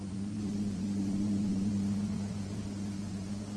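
Distant engine drone: a steady low hum that swells about one and a half seconds in and eases off near the end.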